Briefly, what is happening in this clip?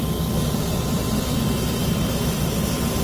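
Nilfisk Advance ES400 XLP self-contained carpet extractor running steadily as it cleans carpet.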